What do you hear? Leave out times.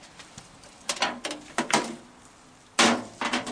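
Glass microwave turntable plate and its roller ring being handled.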